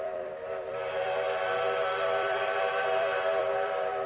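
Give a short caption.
Steam whistle of a 2-8-0 steam locomotive blowing the grade crossing signal.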